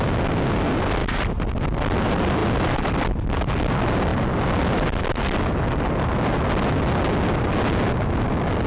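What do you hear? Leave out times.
Loud, steady wind roar buffeting the microphone of a camera on a bicycle moving at speed.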